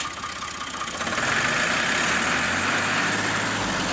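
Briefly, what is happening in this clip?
1989 Ford 3910 Series II farm tractor's engine running as the tractor drives around, its note rising and falling.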